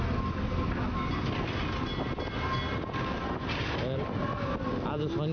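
A motorcycle riding over a rough, muddy road, heard from the handlebar: its engine running under a steady low rumble of road and wind noise. A man's voice comes in near the end.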